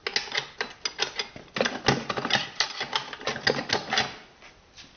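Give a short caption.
Metal clicking and clattering inside a TH350 automatic transmission case as a tool is poked in and the clutch drum and parts are worked loose by hand, in two runs of rapid knocks with a pause between.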